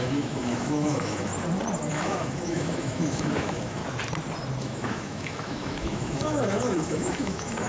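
Outdoor ambience of faint, distant voices talking indistinctly, with footsteps on gravel and one sharp click about halfway through.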